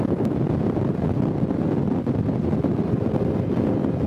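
Steady wind rush buffeting the microphone at road speed on a Harley-Davidson Fat Boy, with the motorcycle's V-twin engine running underneath.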